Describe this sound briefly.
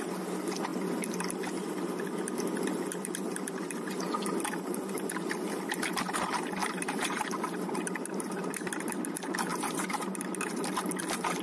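Steady low rushing noise with many small clicks, from riding a road bike uphill: wind and road noise on the microphone.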